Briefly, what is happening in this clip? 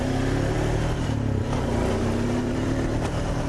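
ATV engine running under way over dirt and grass tracks, its pitch rising and falling as the throttle opens and closes.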